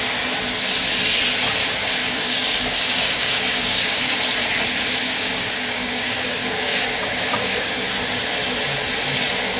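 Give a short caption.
Water spraying steadily from a handheld shower head onto a wet cat's fur and splashing into a ceramic washbasin.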